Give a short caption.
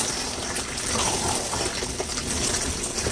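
Pot of palm oil stew bubbling and sizzling in a steady hiss, with scattered scrapes and knocks of a spatula stirring it.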